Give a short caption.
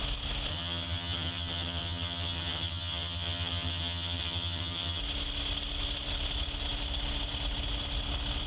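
Heavy diesel engine idling steadily close by: a constant low rumble with a steady high whine over it.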